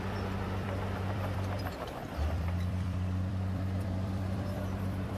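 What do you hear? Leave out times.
Komatsu D53P bulldozer's diesel engine running steadily under load.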